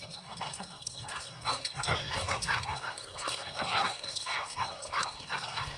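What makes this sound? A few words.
dog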